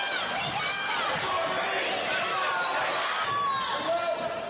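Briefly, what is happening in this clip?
Basketball game sound in a reverberant gym: a ball bouncing on the hardwood court, short high squeaks of sneakers, and the voices of players and spectators.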